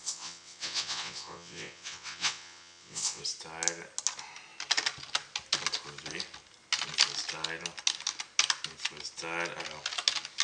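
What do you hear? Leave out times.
Computer keyboard typing: quick, irregular bursts of key clicks with short pauses between them.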